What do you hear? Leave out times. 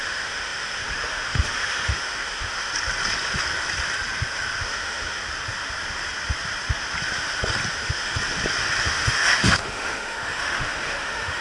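Water rushing down a water-slide flume as a rider slides through it, with scattered knocks and bumps throughout.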